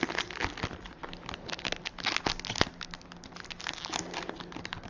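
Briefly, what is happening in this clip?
Foil trading-card pack wrapper being torn open and crinkled in the hands.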